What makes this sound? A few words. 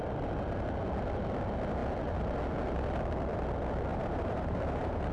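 motorcycle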